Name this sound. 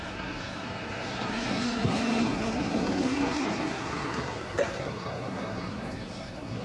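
model airplane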